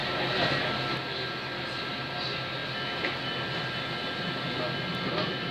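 Freight train of hopper wagons rolling slowly through a station, a steady rumble with several steady whining tones held throughout, and a few light clicks.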